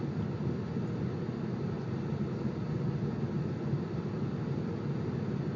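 Steady low rumble of a vehicle creeping along at low speed, heard from inside the cab.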